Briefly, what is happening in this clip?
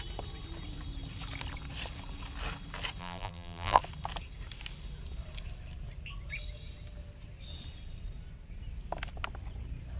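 Handling noise as a fish is unhooked over a plastic basin.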